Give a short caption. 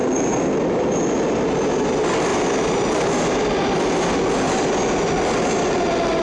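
Moscow metro train running through the station, a loud steady rumble of wheels on rails with a whine in it.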